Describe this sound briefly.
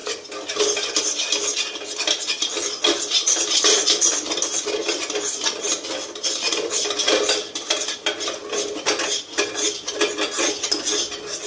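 Cooking utensil stirring and scraping thick, cooked-down milk solids around a kadhai, a continuous rapid scraping with clinks against the pan. The milk has been reduced until its ghee separates out.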